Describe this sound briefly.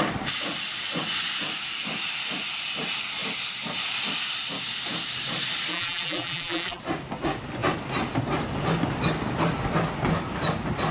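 Narrow-gauge steam locomotive pulling away, its exhaust beats under a loud, steady hiss of steam from the open cylinder drain cocks.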